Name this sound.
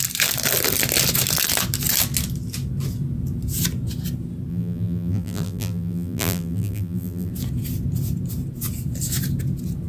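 card pack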